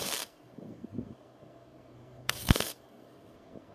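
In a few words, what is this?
welder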